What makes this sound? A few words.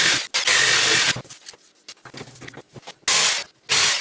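jigsaw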